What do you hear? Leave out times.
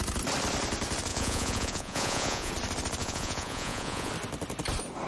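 Rapid gunfire from several handguns and rifles, shots overlapping in long, dense bursts with only brief lulls.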